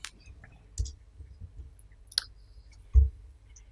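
Four quiet clicks and knocks of handling at a lectern, about a second apart, with the loudest, a low knock, about three seconds in.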